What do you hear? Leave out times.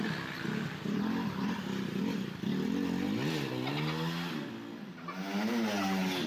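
Air-cooled single-cylinder motorcycle engine running.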